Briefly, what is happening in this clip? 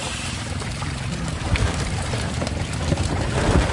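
Water splashing and churning steadily as a dense mass of common carp thrash at the surface, crowded in a drawn-up floating net cage during harvest.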